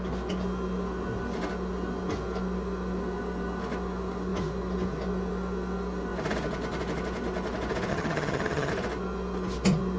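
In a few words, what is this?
sewing machine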